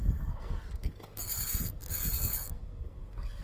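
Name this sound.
fishing reel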